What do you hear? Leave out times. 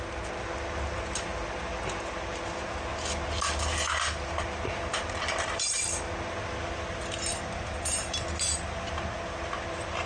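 Steel reciprocating saw blades clinking and clattering in short, scattered bursts as they are handled and set down on a tile floor, over a steady low hiss.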